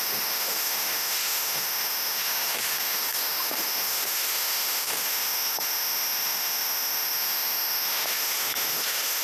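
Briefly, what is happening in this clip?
Steady high-pitched insect chorus, with scattered light clicks and knocks.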